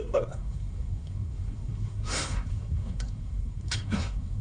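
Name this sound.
laughter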